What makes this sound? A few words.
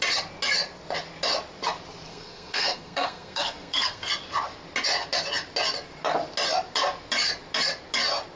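spatula in pan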